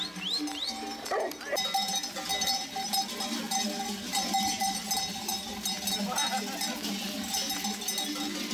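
Many livestock bells clanking and jingling together as a large flock of sheep and goats moves past on foot, with an occasional bleat.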